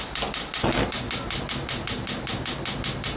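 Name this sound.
stove igniter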